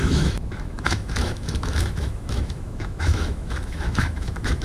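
Utility knife slicing through packing tape and cardboard along a box seam: a run of short, irregular scraping and crackling cuts.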